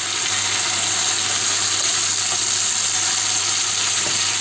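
Leeks, potatoes and pumpkin sizzling steadily in oil and butter in a pan over high heat.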